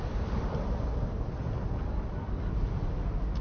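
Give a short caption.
Sea waves washing on the shore, with wind buffeting the microphone as a steady low rumble.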